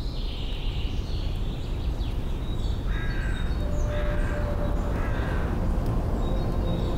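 A crow cawing three times, about a second apart, over a steady low rumble.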